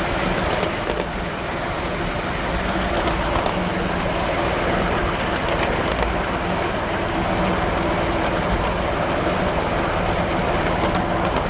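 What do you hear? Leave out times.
Miniature railway train running along 7¼ inch gauge track, heard from one of its riding wagons: a steady rumble of wheels on rail with a constant hum underneath.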